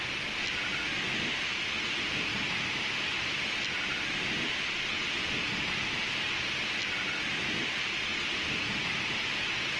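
Steady, even rushing hiss of air in a Boeing 777 flight deck while the airliner taxis, with no tones or knocks in it.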